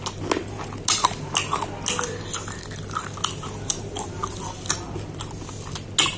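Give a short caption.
A person eating rice and curry with their fingers close to the microphone: steady chewing with many short, sharp clicks and crunches scattered through it.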